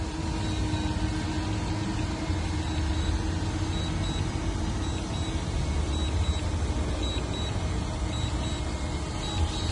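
Steady low rumble of outdoor noise with a faint steady hum over it.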